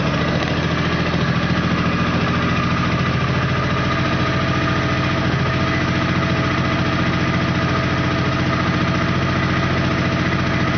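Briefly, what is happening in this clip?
A 2005 Suzuki C50 Boulevard's 805 cc V-twin idling steadily after a start.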